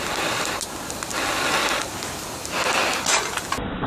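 Wood campfire crackling under a grill of shell-on oysters, with scattered small crackles and two sharp loud pops about three and four seconds in.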